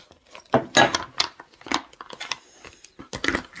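A drinking glass is handled and set down on a cluttered wooden table: a series of short knocks and clinks, the loudest about a second in.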